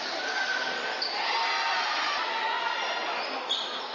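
Live basketball game in a large, echoing gym: a ball bouncing on the hardwood court over steady crowd chatter and shouting, with a few short high squeaks and a sharp knock near the end.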